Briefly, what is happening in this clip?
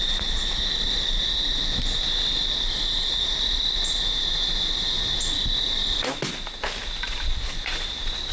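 Steady evening chorus of crickets and other insects.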